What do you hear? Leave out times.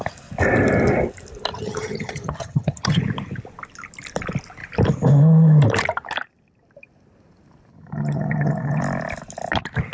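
Underwater sound through a camera's waterproof housing: water moving and bubbling, with scattered clicks and knocks.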